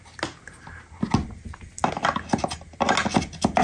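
Spyderco Sharpmaker's triangular ceramic rods being handled and set into the base's 30-degree back-bevel slots: scattered light clicks and knocks, coming faster near the end.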